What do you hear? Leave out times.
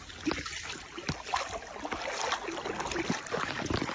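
Floodwater flowing and splashing through a street, a steady rushing noise dotted with scattered sharp taps and knocks.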